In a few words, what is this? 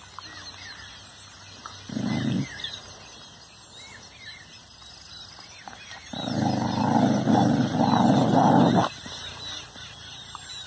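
dog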